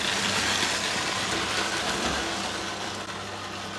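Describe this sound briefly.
Lionel O gauge Scout steam locomotive running on three-rail tinplate track: a steady rattling rumble of wheels on rail over a low motor hum.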